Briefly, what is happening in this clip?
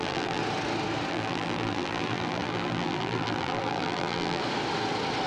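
Small go-kart engines running steadily as several karts race past on the track.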